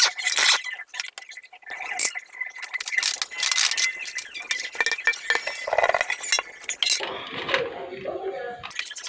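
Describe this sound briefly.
Metal tools clinking and knocking against the steel oil pan of a Toyota CVT transmission as it is worked loose and lifted off.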